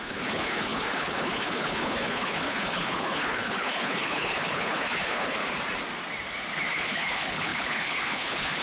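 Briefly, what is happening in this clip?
Forest ambience.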